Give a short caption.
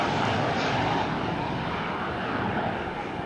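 Boeing 737-900ER airliner's CFM56-7B turbofan engines on final approach passing low overhead.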